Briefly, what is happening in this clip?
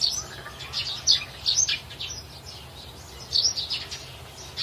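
Small birds chirping in a steady morning chorus.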